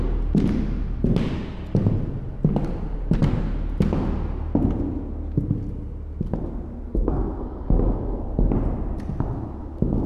Muzej norosti, Museum des Wahnsinns, Trate, Slovenia - with clogs, walking the rooms
listening to the rooms, echoing them with clogs, just a decade ago madhouse was here, now castle is empty most of the time, silently waiting for the future, listening to lost voices ...
Zgornja Velka, Slovenia, 3 June